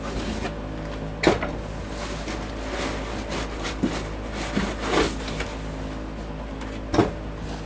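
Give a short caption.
Cardboard and foam packing being handled and lifted out of a shipping box: scattered rustling and scraping with a few sharper knocks.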